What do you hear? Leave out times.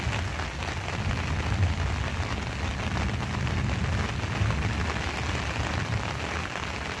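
Steady rain falling on foliage, an even hiss that carries on without a break.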